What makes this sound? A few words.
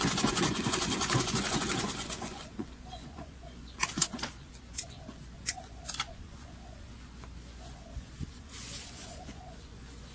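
sewing machine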